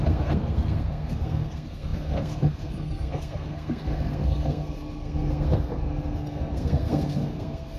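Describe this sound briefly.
JR 115-series electric multiple unit running along the line: a continuous rumble of wheels on rail over a steady low hum, with scattered sharp clicks from the track.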